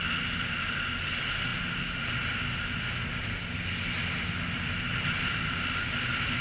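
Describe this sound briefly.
A motorboat's engine running steadily under way: a continuous drone with steady high-pitched tones above it, mixed with the rush of water and wind.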